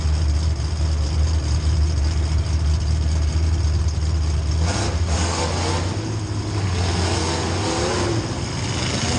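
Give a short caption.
Demolition derby car's engine idling through open upright exhaust pipes, heard from inside the cab.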